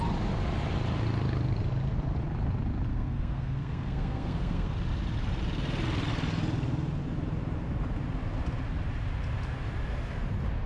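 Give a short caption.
Road traffic, with several vehicles passing one after another over a steady rumble of wind on the microphone while riding.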